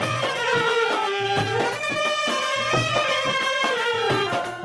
Shahid Bhagat Singh Marg, near Bata, Cusrow Baug, Apollo Bandar, Colaba, Mumbai, Maharashtra, Inde - Collaba Market
Collaba Market
Fanfare - ambiance
Mumbai Suburban, Maharashtra, India, 12 December 2002